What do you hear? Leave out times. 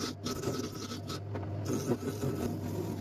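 Wood turning on a lathe: a tool scraping against the spinning wood over the steady hum of the lathe's motor, broken by a few short gaps.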